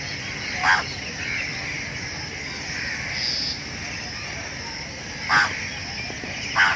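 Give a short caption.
Birds calling: about sixteen short, sharp calls at irregular intervals, over a steady high-pitched background chorus.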